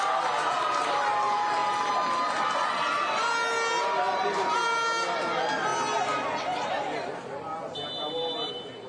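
Many voices shouting and cheering at once, loud for about seven seconds, then dying down.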